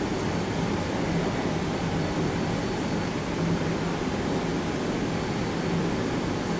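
Inside a Korail Class 351000 IGBT electric multiple unit running steadily between stations: a loud, even rumble of wheels on rail with a steady low hum.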